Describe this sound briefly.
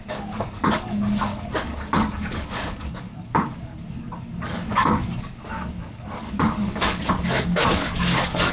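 A dog close by.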